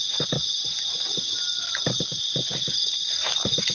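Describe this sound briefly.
Footsteps crunching irregularly over the forest floor, over a steady high-pitched chorus of night insects.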